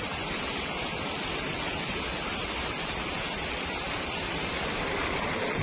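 Steady rush of water from a small seasonal mountain waterfall cascading over rock.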